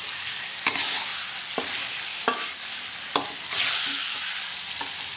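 Ground spice paste sizzling in oil in a wok while a spatula stirs it, with about five sharp clacks of the spatula against the pan at irregular intervals. The paste is being sautéed over medium heat until fully cooked.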